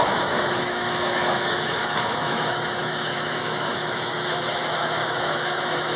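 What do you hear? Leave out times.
Steady mechanical hum and hiss of running shop machinery, broken by a few short sharp knocks.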